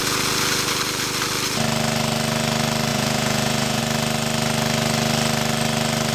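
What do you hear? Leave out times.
Motor-driven water pump running steadily while it pumps water out of a pond, with the water jetting from its outlet.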